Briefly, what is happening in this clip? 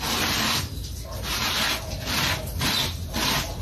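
A small straightedge scraping and rubbing over fresh, wet cement mortar on a concrete column in repeated strokes: the final smoothing pass of the render.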